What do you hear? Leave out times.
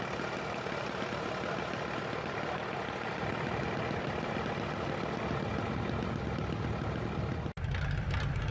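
Vintage tractor engines running at idle, a steady fast chugging beat.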